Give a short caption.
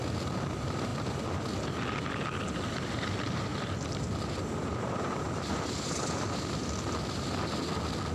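Steady wind rushing over the microphone on a moving motorcycle, with the engine running evenly beneath it.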